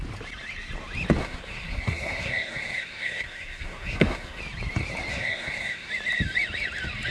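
Wind rumbling on the microphone aboard a small fishing boat, with a few sharp knocks on the boat. From about two seconds in there is a high, wavering whine.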